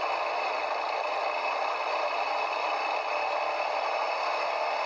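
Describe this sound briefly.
Continuous rattling and clattering noise of a quad bike (ATV) riding off-road, as picked up by a camera carried on the ride.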